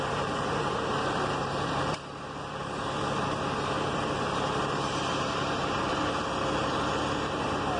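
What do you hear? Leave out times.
An engine running steadily.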